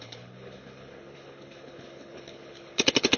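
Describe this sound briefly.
Paintball marker firing close by.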